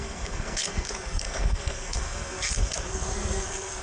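A shotgun being handled and reloaded: a quick run of sharp metallic clicks, about six, spread between roughly one and three seconds in. Under them is a steady buzzing hum and low wind rumble on the microphone.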